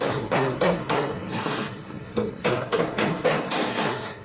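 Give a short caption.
Hammer striking galvanized sheet metal, tacking down the Pittsburgh lock seams of a duct elbow. A few scattered blows come first.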